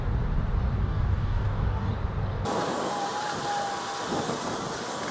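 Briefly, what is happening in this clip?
Outdoor background noise.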